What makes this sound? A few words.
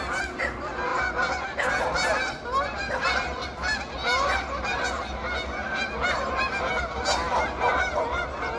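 geese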